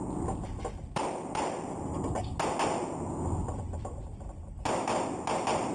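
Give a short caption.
Six .45 ACP pistol shots from a Glock 21, fired at an uneven pace.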